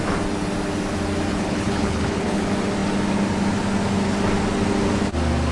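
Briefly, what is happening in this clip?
Four Yamaha 300 four-stroke outboards idling together, a steady drone with several engine tones, as the boat moves slowly.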